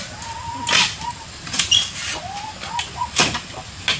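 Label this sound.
knocking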